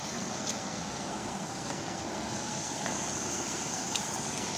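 Steady wash of water being stirred by someone wading waist-deep, mixed with wind on the microphone, with a few faint ticks scattered through it.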